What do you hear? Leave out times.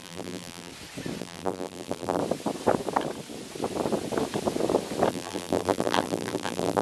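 Wind rustling leaves in irregular, uneven gusts.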